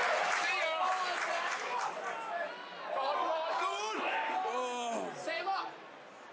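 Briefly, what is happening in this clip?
Men's voices in a stadium hospitality box, loud and unclear, mixed with stadium crowd noise.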